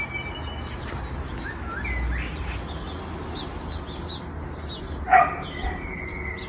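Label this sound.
bird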